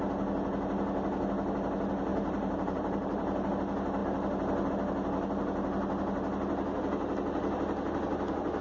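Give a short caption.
Electrolux LF11 top-load washing machine spinning its basket.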